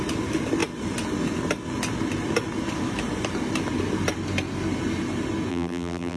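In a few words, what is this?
wok spatula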